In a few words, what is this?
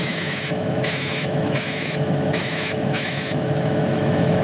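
spray can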